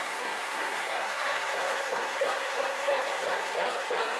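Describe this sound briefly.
Lionel O-gauge toy train, a steam locomotive pulling freight cars, rolling on three-rail track: a steady rolling noise with fast clicking from the wheels.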